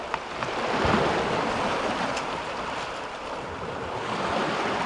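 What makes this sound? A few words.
sea waves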